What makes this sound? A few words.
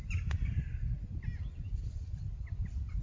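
crow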